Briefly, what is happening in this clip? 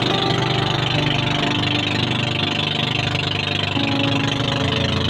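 Motorised outrigger boat's engine running steadily under way, with a constant hum and a hiss of water and wind over it.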